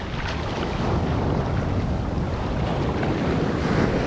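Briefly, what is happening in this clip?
Rough ocean surf washing up over a sandy beach, the foamy water rushing in and sliding back, with wind buffeting the microphone.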